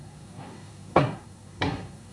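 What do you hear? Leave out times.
Bare feet stamping and landing on a stage floor.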